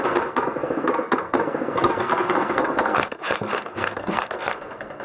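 Airsoft electric guns firing single shots in a rapid, uneven string of sharp cracks.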